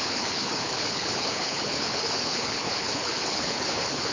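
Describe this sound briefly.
Shallow river running over stones and small rapids: a steady rush of water.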